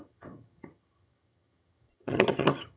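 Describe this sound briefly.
Small wooden toy parts clicking and knocking together as they are handled on a workbench, in two busy spells of quick light taps.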